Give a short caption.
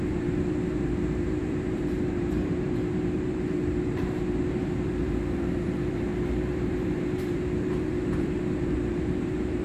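EMU3000 electric multiple unit standing at the platform, its onboard equipment humming steadily with one constant low tone. A few faint clicks sound over the hum.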